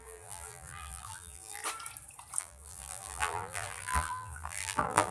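A plastic bag of wet bait grain crinkling as it is knotted and lifted, with water splashing and dripping. Irregular rustling with many sharp clicks, busiest near the end.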